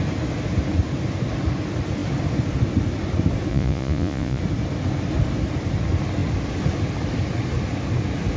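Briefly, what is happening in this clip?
A river in flood, its fast-flowing water rushing steadily.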